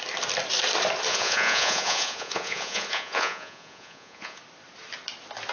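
Packaging and products handled on a tabletop: rustling and clattering with sharp clicks and knocks for about three and a half seconds, then only a few faint taps.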